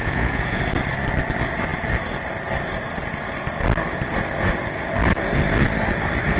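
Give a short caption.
Quad racing engines running and revving.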